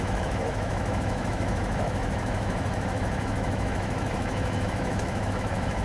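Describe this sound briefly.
A large engine idling steadily at an emergency scene, most likely the fire truck's diesel.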